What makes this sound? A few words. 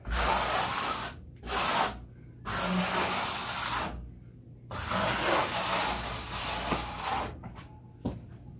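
trowel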